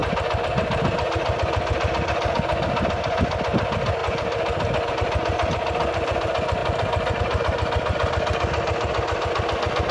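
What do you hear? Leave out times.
Kubota RT140 walking tractor's single-cylinder diesel engine running steadily with a fast, even chug as it pulls its trailer cart.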